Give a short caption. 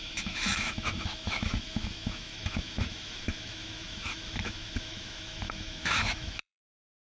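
Scattered knocks, clicks and short scrapes from a handheld camera being moved around, over a steady hum in a large indoor room.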